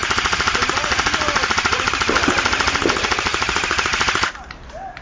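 Airsoft electric rifle firing on full auto: one long burst of rapid, evenly spaced shots that cuts off suddenly about four seconds in.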